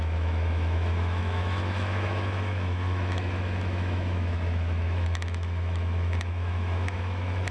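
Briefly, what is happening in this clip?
1972 BMW R75/5's air-cooled flat-twin (boxer) engine running hard on track, its note falling and rising several times as the rider shifts, brakes and accelerates through the corners. Wind rushes over the microphone at speed.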